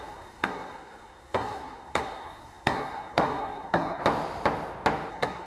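Chalk tapping and scraping on a blackboard as an equation is written out: about a dozen sharp taps at uneven spacing, coming closer together in the second half.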